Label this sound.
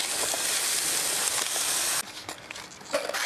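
skateboard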